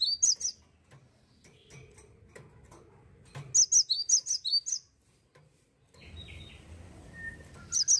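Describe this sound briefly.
Cinereous tit (gelatik batu) singing.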